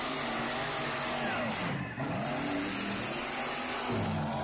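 Monster truck engine revving hard at full throttle, its pitch climbing and falling over and over as the truck races. There is a brief drop in loudness about one and a half seconds in.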